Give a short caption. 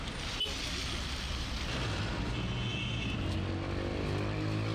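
Street traffic with a motor vehicle's engine running close by.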